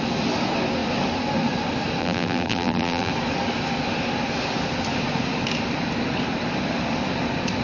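Steady drone of background machinery with a faint hum, and a few light clicks of small metal pump parts and a screwdriver being handled.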